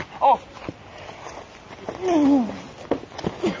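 Brief voice sounds, one short near half a second and a longer one falling in pitch about two seconds in. A few sharp knocks fall between them, the last and clearest about three seconds in.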